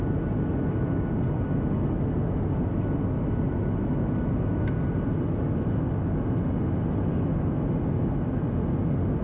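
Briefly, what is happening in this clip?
Steady engine and airflow noise inside the cabin of a Boeing 737-800 descending on approach, a constant low rumble and rush from its CFM56-7B turbofans and the air over the fuselage.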